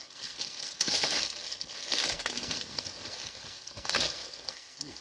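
Plastic wrapping and duct tape on a cardboard parcel crinkling and tearing as it is pulled open by hand, with the strongest tears about one, two and four seconds in.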